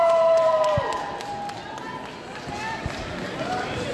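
A loud, drawn-out shout about a second long, its pitch sagging slightly as it ends. A few sharp knocks and scattered voices in the hall follow.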